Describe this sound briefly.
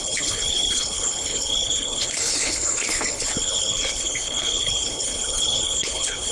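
Insects chirring: a steady high-pitched drone.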